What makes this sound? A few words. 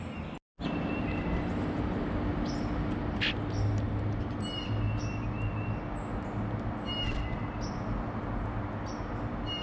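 birds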